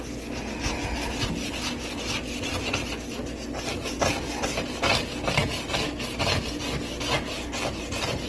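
A sponge rubbing foamy oven cleaner over a glass-top stove in repeated short back-and-forth strokes, a wet scrubbing sound.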